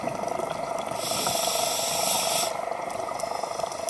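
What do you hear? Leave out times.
Scuba diver breathing through a regulator, heard underwater.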